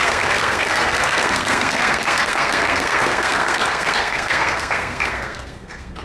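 Audience applauding, a dense patter of many hands clapping that thins out and dies away about five to six seconds in, leaving a few last claps.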